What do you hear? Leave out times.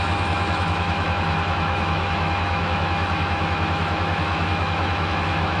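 Metal lathe running steadily, turning a 1-inch steel tube, with a constant hum and whine and no change in pitch.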